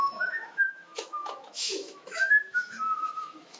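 A person whistling a string of short notes at varying pitches, broken by a few short hissing breaths.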